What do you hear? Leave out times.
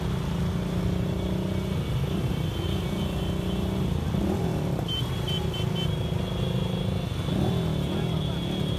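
Many motorcycle engines running together in a slow-moving rally.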